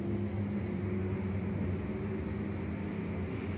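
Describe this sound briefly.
Road traffic: motor vehicle engines running, a steady low hum with a few held tones that drift slowly in pitch.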